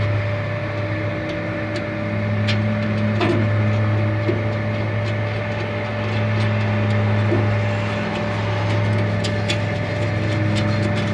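A steady low machine hum, with a few light clicks and taps as the plastic latch parts and nylon washer are handled and fitted on a compartment door.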